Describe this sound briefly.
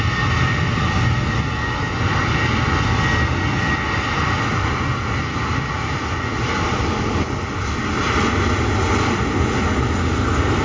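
Twin jet engines of an American Airlines Airbus A320-family airliner rolling on the runway.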